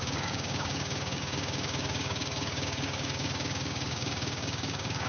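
Engine of a marine travel lift (boat hoist) running steadily at a low, even pace, with a rapid regular pulse.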